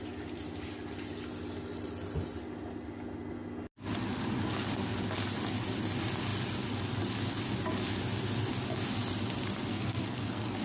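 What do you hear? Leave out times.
Tap water running onto penne in a metal colander in a stainless steel sink.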